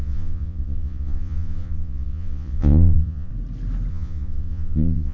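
Two heavy thuds about two seconds apart, the first much the louder, as a man moves about in an aluminium fishing boat sitting on its trailer, over a steady low rumble.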